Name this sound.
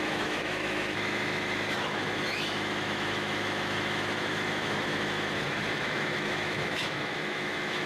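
sawmill engine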